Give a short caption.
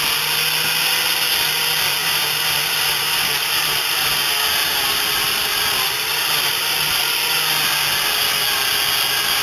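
Angle grinder with a sanding disc running steadily while sanding the fiberglass-and-epoxy seams inside a plywood boat hull, its motor whine wavering slightly in pitch over the rasp of the disc.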